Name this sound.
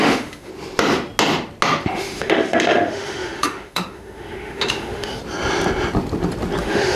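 hammer on anvil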